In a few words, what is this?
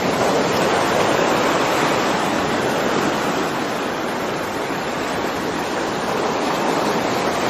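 ocean waves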